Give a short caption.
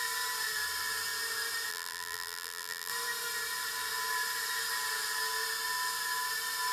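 Eachine Turbine QX70 micro FPV quadcopter in flight: a steady high-pitched whine from its small motors and propellers, the pitch wavering slightly up and down.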